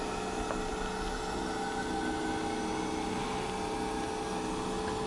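Battery-electric Scania truck standing with its systems running, giving a steady electric hum of several constant tones over a faint hiss.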